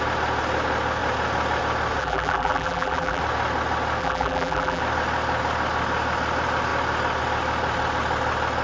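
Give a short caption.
Deutz-Fahr Power Liner Climber hillside combine harvester running steadily as it harvests, engine and threshing machinery together.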